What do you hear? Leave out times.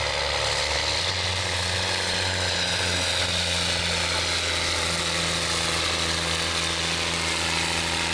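Large farm tractor's diesel engine running hard under heavy load while dragging a tractor-pulling weight-transfer sled.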